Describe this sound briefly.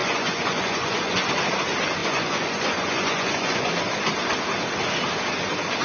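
Steady rain, an even unbroken hiss of falling water.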